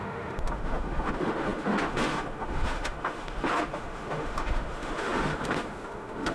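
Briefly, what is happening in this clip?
Sheet-metal tent stove and its stovepipe being handled and fitted together.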